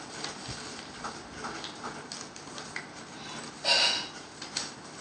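A sheet of paper being folded and creased by hand: soft rustles and small ticks, with a louder crinkle about four seconds in.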